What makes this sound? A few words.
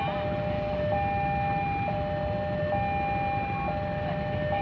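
level crossing alarm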